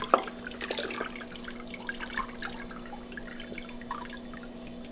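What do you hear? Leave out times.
Water splashing and dripping in an aquarium sump as a pump is handled in and out of the water.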